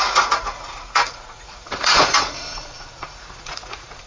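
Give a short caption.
Handling noises as a wire rack of buckshot pellets for powder coating is set on metal trays over plastic sheeting: scattered clicks and knocks with a few louder rustling scrapes.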